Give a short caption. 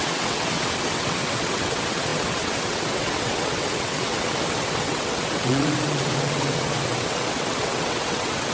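Steady rush of falling water from Temurun Waterfall, a tall waterfall pouring down a rock face.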